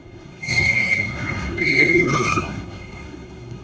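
A high whistle-like tone sounds twice, each time for under a second, the second slightly louder.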